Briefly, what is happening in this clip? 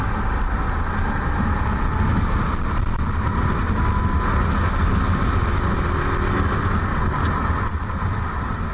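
Go-kart engine heard from on board at racing speed.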